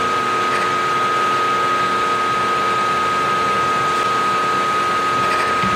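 Milling machine spindle running with a steady high whine while a drill in its chuck is fed down into a metal part, cutting chips.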